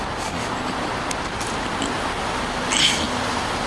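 Steady street traffic noise with a vehicle engine running as a low hum, and a short hiss about three seconds in.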